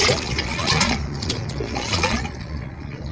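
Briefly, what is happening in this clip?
Water running and gurgling into a plastic water tank, a steady low rush with a few irregular gurgles and splashes.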